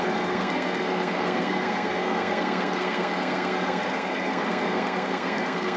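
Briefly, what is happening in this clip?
Motor-driven belt of a Van de Graaff generator running with a steady, even whine that has several overtones, with faint irregular ticks from high-voltage sparks jumping to a bare arm.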